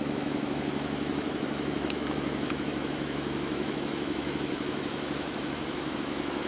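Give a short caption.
A large gas carrier passing close by: a steady low machinery hum from the ship over the rush of water splashing from the outlets on its hull.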